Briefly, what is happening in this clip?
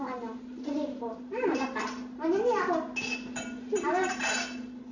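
Cutlery clinking and scraping on dinner plates and bowls at a meal, under women's conversation, with a steady low hum beneath.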